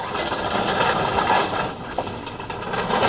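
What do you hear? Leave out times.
Electric drive of a remote-control mower, 24-volt wheelchair motors turning all four wheels through roller chains, with its gas engine not running.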